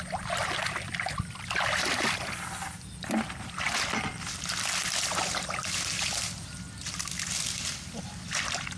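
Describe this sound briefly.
Hands sloshing and groping through shallow muddy water in short bursts of splashing.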